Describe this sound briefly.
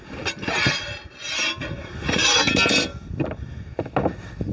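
Wooden slats and tools being handled on a workbench: a string of knocks and light clinks.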